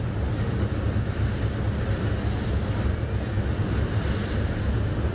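A cargo ship's diesel engine rumbling steadily, with wind buffeting the microphone.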